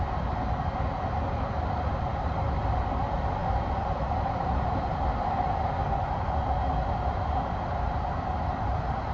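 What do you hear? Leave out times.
TriMet MAX light rail train running, heard from aboard: a steady rumble of wheels on track with a constant mid-pitched hum.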